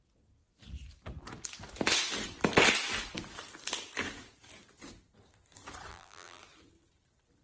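A large lump of glossy slime squeezed and kneaded by hands: a dense run of sticky clicks and pops that starts about a second in, is loudest in the middle and fades away near the end.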